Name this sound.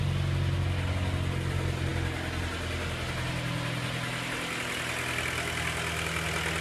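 car engine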